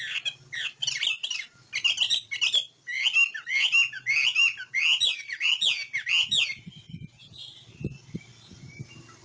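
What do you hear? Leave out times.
Chinese hwamei (Garrulax canorus) singing.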